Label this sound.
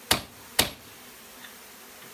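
hammer and chisel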